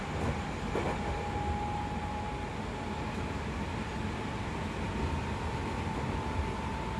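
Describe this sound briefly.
Inside a Seibu 6000-series electric commuter train: the whine of its Hitachi GTO-VVVF inverter and traction motors climbs slowly in pitch as the train gathers speed, over a steady rumble of wheels on rail.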